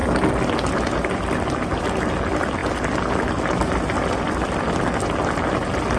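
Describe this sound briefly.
Skate braise in a thick soy-and-chili sauce simmering in a frying pan, a steady dense crackle of small popping bubbles.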